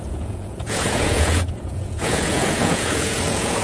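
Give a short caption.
Hissing spray while a motorcycle is being washed.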